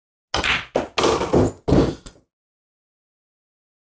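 A pool stun shot on an easy 8-ball: the cue tip strikes the cue ball, the cue ball clacks into the 8-ball, and further knocks follow as the balls hit the cushion and the pocket. It makes a quick string of about six clacks and knocks over two seconds, starting about half a second in.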